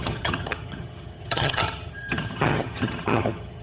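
Chopped vegetable pieces dropped into a metal pressure cooker, knocking against the pot and spoon in a few short clatters, the loudest about one and a half seconds in.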